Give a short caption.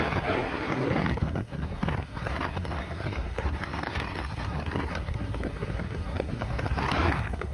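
Wind buffeting the microphone over the steady low rumble of a fast passenger ferry underway and the rush of water past its hull, heard from the open deck.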